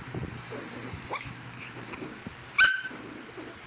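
A small dog, being brushed, gives a faint rising whine and then one short, sharp yelp about three quarters of the way through, over rustling from fur and handling.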